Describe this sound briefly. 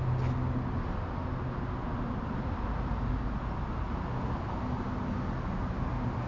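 Street traffic.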